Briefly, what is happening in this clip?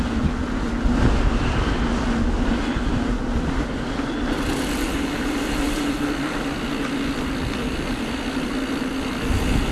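Wind rushing over the microphone and road noise while riding along a street.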